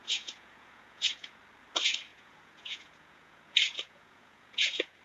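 Trampoline springs and mat creaking and rustling faintly with each bounce, in a steady rhythm of about one bounce a second.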